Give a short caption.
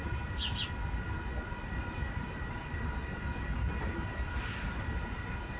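Freight train cars of an intermodal rolling past: a steady low rumble with scattered short, sharp clicks and squeaks from the wheels. A faint steady whine runs underneath.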